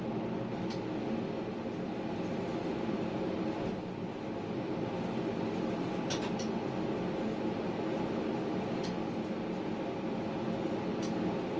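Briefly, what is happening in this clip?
Tram running along its track, heard from inside the front of the car.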